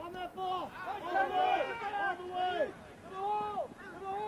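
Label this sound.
shouting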